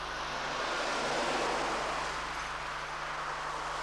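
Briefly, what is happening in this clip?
A passing vehicle.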